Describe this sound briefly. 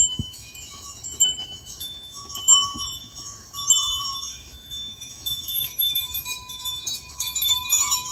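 Goats bleating now and then.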